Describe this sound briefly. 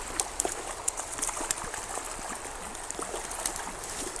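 Small spring creek running over a riffle: a steady rush and gurgle of flowing water.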